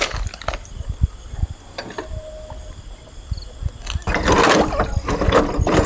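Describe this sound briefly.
Wading and splashing in shallow water as a metal-framed fishing platform is lowered in and set level, with scattered knocks of its frame and legs.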